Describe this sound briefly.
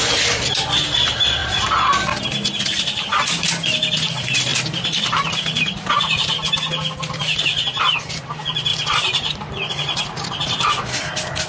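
Chickens calling in the yard.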